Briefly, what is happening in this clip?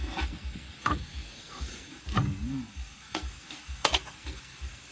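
Scattered light clicks and knocks at irregular intervals over a low rumble, as the lid of a blackened cooking pot is worked loose by its handle.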